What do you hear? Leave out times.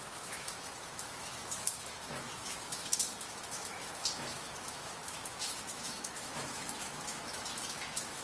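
Steady rain: a constant even hiss with many sharp, irregular taps of single drops striking close by.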